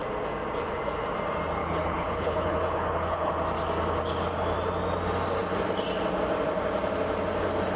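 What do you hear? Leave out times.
DB Class 218 diesel-hydraulic locomotive pulling away with a passenger train, its diesel working hard under load, with a high whine that rises steadily in pitch as it gathers speed.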